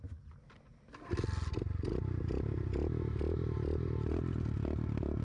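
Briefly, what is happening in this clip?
SSR pit bike engine started after wading through deep water.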